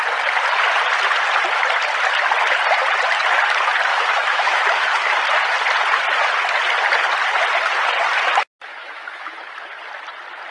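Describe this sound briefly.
A small stream running over stones: a steady rush of water.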